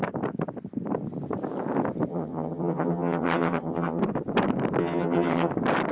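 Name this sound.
grass rustling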